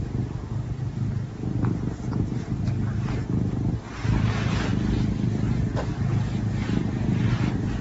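Domestic cat purring steadily while being petted, with a brief break a little after three and a half seconds in. Faint rustling of bedding as the cat rolls onto its back.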